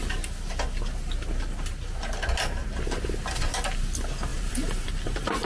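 Scattered light clicks and clinks of chopsticks and stainless steel cups while eating, with one sharper click near the end.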